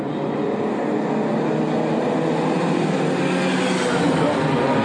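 Engines of several pre-war racing cars approaching at speed, growing steadily louder.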